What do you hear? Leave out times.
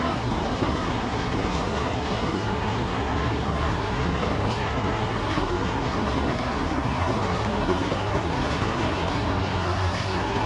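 Big Thunder Mountain Railroad mine-train roller coaster cars rumbling steadily along the track, heard loud from a seat on board, with a few scattered clacks.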